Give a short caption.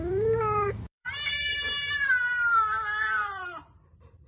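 Cat meowing: two short meows.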